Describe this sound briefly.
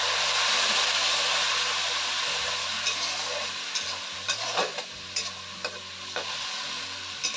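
A splash of water in hot oil in a metal wok hissing and sizzling over onions, garlic and green chillies, the hiss slowly dying down.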